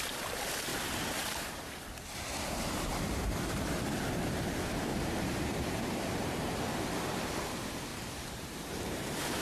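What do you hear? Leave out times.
Small ocean waves washing up over wet sand at the shoreline, foam hissing as each wash runs in and drains back, with wind buffeting the microphone.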